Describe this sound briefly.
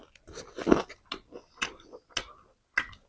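Close-miked chewing and crunching of a hand-eaten mouthful of fried pork, rice and leafy greens.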